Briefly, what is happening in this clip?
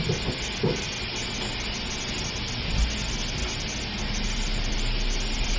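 Bathroom sink faucet turned on and running steadily while hands are washed under the stream.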